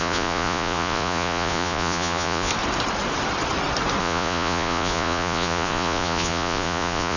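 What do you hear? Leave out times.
Steady rain falling, a constant hiss with scattered crisp drop ticks.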